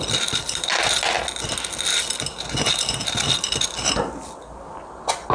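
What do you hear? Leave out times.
Masato (decomposed granite grit) pouring and rattling out of a tipped terracotta pot into another pot, with clinks and knocks of the clay pots.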